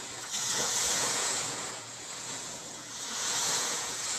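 Ocean surf: waves washing in and out, the rush swelling and ebbing every two to three seconds.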